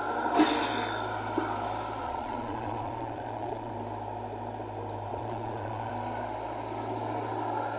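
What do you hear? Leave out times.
Diesel engine of a Caterpillar tracked excavator running steadily as it digs and swings.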